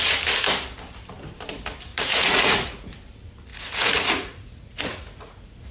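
A cured fiberglass laminate being peeled and prised off its mould, in four short noisy bursts of a second or less.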